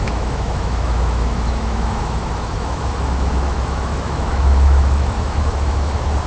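Outdoor ambience: a steady low rumble that swells briefly about five seconds in, under a faint, steady, high-pitched insect drone.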